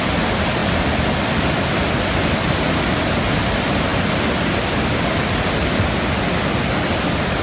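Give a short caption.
Saluda River in flood just below the open floodgates of the Dreher Shoals Dam, rushing through whitewater rapids with a steady, unbroken roar of water.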